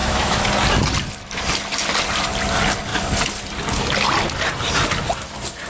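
Water sloshing and splashing in a plastic kiddie wading pool as dogs stand and move about in it, in irregular bursts.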